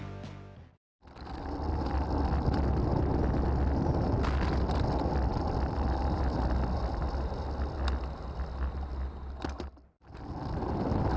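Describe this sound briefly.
Riding noise picked up by a handlebar-mounted bicycle camera.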